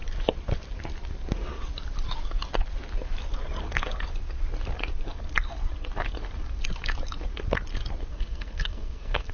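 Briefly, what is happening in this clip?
Close-miked crunching and chewing of frozen matcha ice, many sharp cracks as the ice breaks between the teeth.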